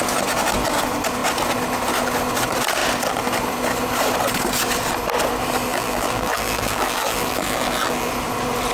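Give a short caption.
A foam takeout clamshell being handled and pressed shut, with many small scrapes, creaks and clicks of the foam and metal tongs against it and the counter. A steady hum of cafe equipment runs underneath.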